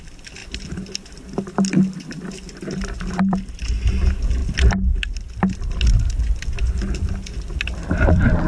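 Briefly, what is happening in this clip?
Underwater sound through a GoPro's waterproof housing as a freediver swims down over a rocky reef: a low, uneven rumble of water moving past the housing with scattered clicks and crackles.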